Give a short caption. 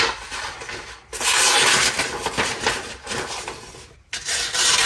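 A folding knife blade slicing through a sheet of paper in a sharpness test, the paper rustling as it is handled. There are several short cuts.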